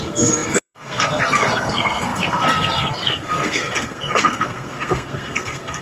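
Small birds chirping faintly in quick, scattered high notes, mixed with light clicks and rustles. The sound cuts out for a moment about half a second in.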